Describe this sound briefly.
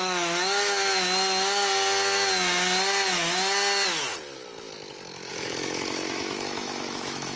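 Two-stroke gas chainsaw cutting into a large rotten walnut log, the engine's pitch sagging and recovering as the chain bites into the wood.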